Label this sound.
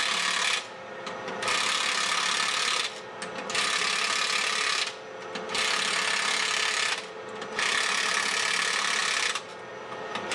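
impact wrench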